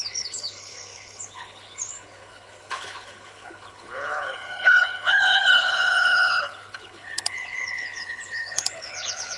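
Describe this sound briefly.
Farmyard birds: roosters crowing several times and chickens clucking, with small birds chirping and trilling in high quick runs between the calls.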